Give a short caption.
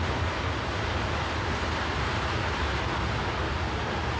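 GE ES44AC diesel-electric locomotive running with a steady low engine rumble under an even rushing noise, with no change in the sound.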